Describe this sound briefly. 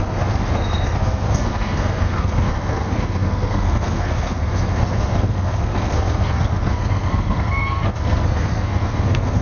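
Freight train of covered grain hopper cars rolling past: a steady, loud rumble of steel wheels on the rails, with a few brief wheel squeals.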